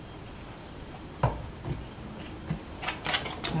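A deck of tarot cards being picked up and handled on a table: one sharp knock about one and a half seconds in, then a run of quick clicks and rustles as the cards are gathered.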